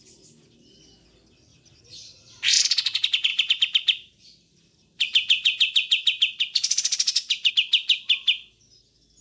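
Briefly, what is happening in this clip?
Kapas tembak bulbul singing in rapid-fire bouts.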